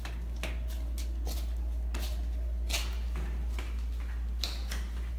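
Footsteps on a hard tiled floor, a few soft separate clicks, over a steady low rumble.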